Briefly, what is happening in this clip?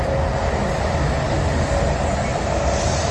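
E956 ALFA-X Shinkansen test train running past on the elevated track, a steady rumble with a faint hum through it, heard from high above through a window.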